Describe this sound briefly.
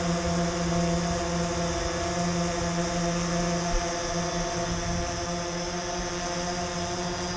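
DJI Phantom 3 Standard quadcopter hovering close by on its stock propellers: a steady, many-toned buzz from the four motors and props.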